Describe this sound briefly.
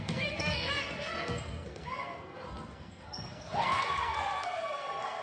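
A basketball being dribbled and bounced on a hardwood gym floor, giving irregular thuds, under the voices of players and spectators.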